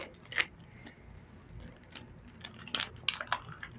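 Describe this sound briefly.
Scattered crinkles and clicks of plastic wrapping as a small L.O.L. Surprise ball is handled and unwrapped, with quiet gaps between.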